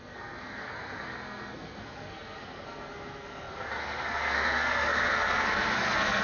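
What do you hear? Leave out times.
Scania 143H 500 truck's V8 diesel on an open, straight-through exhaust, pulling away with its trailer.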